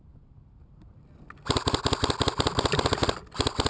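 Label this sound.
airsoft gun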